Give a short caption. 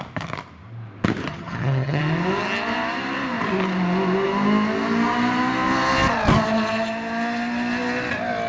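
Citroën Saxo rally car's engine revved hard and let off again and again as it is thrown around a tight course, the pitch climbing and falling with each burst of throttle.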